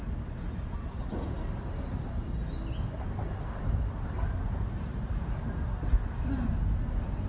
Soundscapes > Other
Âm Thanh Trưa Xung Quanh Đình Bình Phú - Sound around Đình Bình Phú
Sound around Đình Bình Phú. Record use iPhone 7 Plus smart phone 2025.10.14 14:55
nature, noon, environment